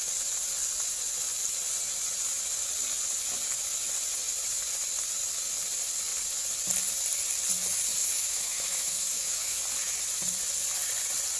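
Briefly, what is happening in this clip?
Marinated boneless milkfish (bangus) sizzling steadily in hot oil in a wok.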